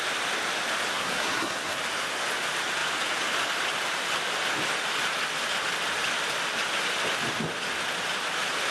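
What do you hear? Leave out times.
Steady pouring rain, a constant hiss of falling water.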